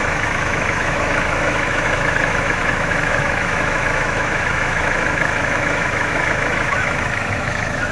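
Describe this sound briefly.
Chevrolet Aveo engine idling steadily, heard from under the open hood.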